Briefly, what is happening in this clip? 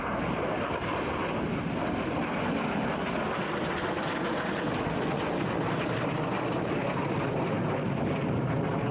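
MiG-15 jet fighter flying past.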